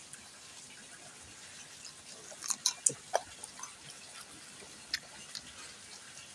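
Close, quiet eating sounds of instant fried noodles being slurped and chewed, with small wet clicks and mouth noises, clustered about three seconds in.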